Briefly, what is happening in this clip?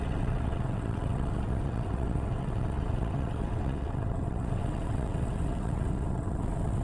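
John Deere 7250R tractor's diesel engine running steadily under load, along with the working drive of a Claas Rollant 375 RC round baler baling hay.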